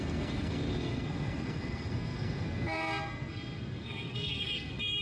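Steady rumble of street traffic with vehicle horns. One loud, short, low honk comes about two and a half seconds in, then two shorter, higher beeps near the end.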